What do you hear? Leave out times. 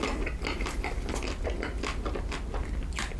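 Close-miked chewing of a white-chocolate-coated Magnum ice cream bar, the hard chocolate shell crackling between the teeth with wet mouth sounds.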